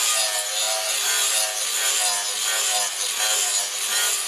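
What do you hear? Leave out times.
Angle grinder with an abrasive disc grinding the steel of a leaf-spring cleaver blade, a continuous grinding rasp over a motor whine that wavers up and down in pitch over and over.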